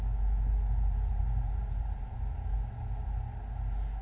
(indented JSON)
{
  "title": "Tauragnai, Lithuania, rain pipe",
  "date": "2020-06-13 16:20:00",
  "description": "Rain pipe on abandone building. contact microphones and geophone",
  "latitude": "55.44",
  "longitude": "25.81",
  "altitude": "188",
  "timezone": "Europe/Vilnius"
}